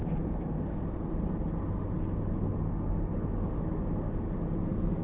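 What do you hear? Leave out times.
Steady road noise heard from inside a car cruising on a motorway: a continuous low rumble of tyres and engine, with a few brief faint clicks.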